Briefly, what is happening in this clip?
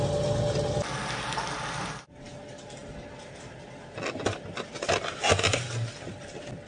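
Eggs being cracked one by one against the rim of a plastic mixing bowl.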